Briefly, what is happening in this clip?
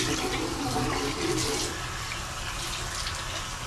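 Tap water running from a bathroom faucet into the sink and splashing over a clear plastic 3D-printer resin vat as it is rinsed, with a few sharp knocks as the vat is handled.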